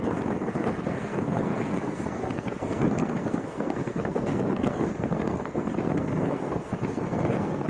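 Wind rushing over the microphone from a moving train's window, over the steady running noise of the train.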